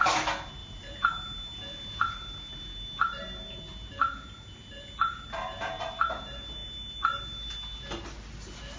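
Cyclo G6 glaucoma laser console beeping at an even pace of about once a second while the laser probe treats the eye, with a thin steady high tone underneath that stops near the end. There is a brief louder rustle about half a second in.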